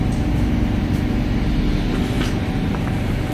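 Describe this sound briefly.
Steady low mechanical hum of machinery running, with a few light clicks.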